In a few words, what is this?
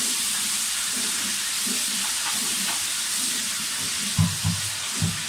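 frying food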